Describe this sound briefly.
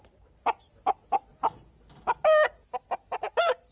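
Hens cackling.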